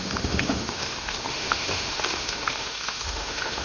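Breaded finger fish frying in hot oil in a pan: a steady sizzle dotted with many small crackling pops, as the pieces are turned to fry their second side.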